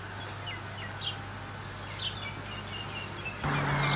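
Small birds chirping in short, scattered calls over a faint background hiss. About three and a half seconds in, the hiss suddenly steps up louder with a steady low hum.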